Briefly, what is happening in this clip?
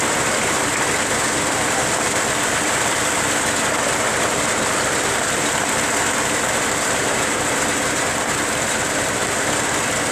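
A small engine running steadily with a fast, even low chugging, under a steady high hiss.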